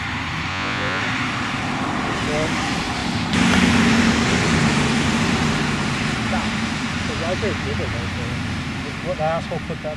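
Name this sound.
golf club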